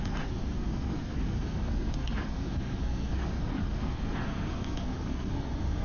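A few scattered, irregular clicks of a computer keyboard and mouse over a steady low hum from the recording.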